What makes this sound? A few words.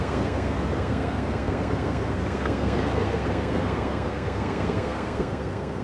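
water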